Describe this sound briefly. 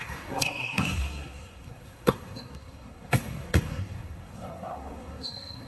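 Basketball bouncing on a hardwood gym floor during a pickup game, with sharp impacts, short high squeaks and players' shouts echoing in the hall.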